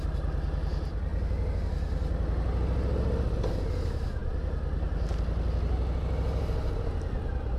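Harley-Davidson Softail Slim's Milwaukee-Eight V-twin engine running steadily as the motorcycle rides along, its sound mostly low and deep.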